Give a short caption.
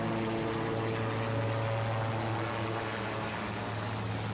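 Large military helicopter flying low overhead.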